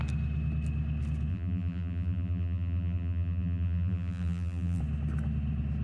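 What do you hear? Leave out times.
Ford 7.3 PowerStroke V8 turbodiesel, fitted with a Holset HX50 turbo and dual 5-inch exhaust, running steadily.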